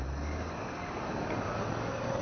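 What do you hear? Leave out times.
Steady wind buffeting on the microphone of a moving camera.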